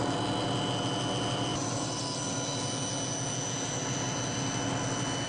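Laguna 18-inch band saw running steadily while its blade cuts a curve through a plywood panel, a continuous motor hum with a high steady whine on top.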